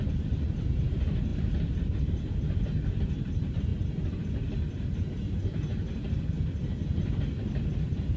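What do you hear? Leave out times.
Freight train of BNSF covered hopper cars rolling past, with a steady low rumble of wheels on the rails.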